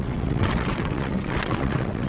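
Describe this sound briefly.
Wind noise on the microphone of a camera moving along on a bicycle.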